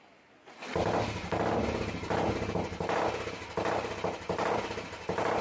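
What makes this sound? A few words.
motorcycle engine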